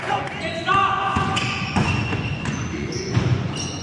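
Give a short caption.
Indoor basketball game sounds in a gymnasium: a basketball bouncing on the hardwood floor, sneakers squeaking, and players' indistinct shouts, all echoing in the large hall.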